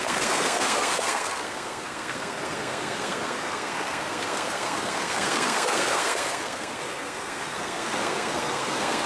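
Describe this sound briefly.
Small sea waves gently lapping on a sandy beach and washing over low rocks.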